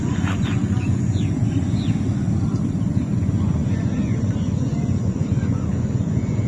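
Steady wind noise on the microphone, with faint, short bird chirps now and then.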